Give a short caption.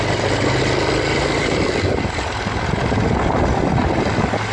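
Street sounds: a vehicle engine idling with a steady low hum that comes and goes, with people's voices talking nearby.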